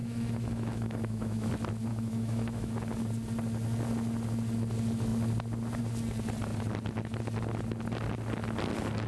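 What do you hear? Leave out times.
A multirotor drone's motors and propellers humming steadily, heard through its own onboard camera microphone, with wind rushing over the mic.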